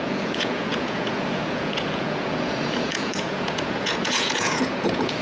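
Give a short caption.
Small metal hardware clicking and clinking as bolts, flat washers and nylock nuts are fitted by hand and a steel load bar clamp is set on the roof rack's spine.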